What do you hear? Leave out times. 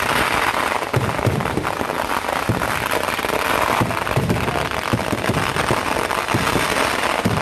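Kerala temple-festival fireworks (vedikkettu) going off in a continuous barrage: dense rapid crackling of firecrackers mixed with many overlapping heavy booms from aerial shells, with no break.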